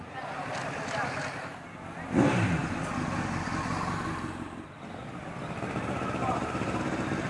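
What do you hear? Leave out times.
Several motorcycles riding past one after another, their engines running and swelling louder and fading as each bike goes by, with people's voices mixed in.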